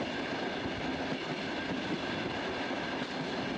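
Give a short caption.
Steady running noise of a passenger train heard through an open coach window: wheels rolling on the rails with wind rush, while a long freight train passes on the next track.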